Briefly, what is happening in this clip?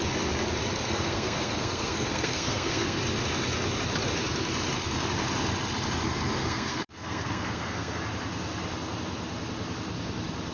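An engine running steadily without a break in pace.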